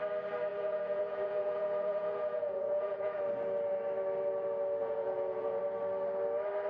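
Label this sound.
steam locomotive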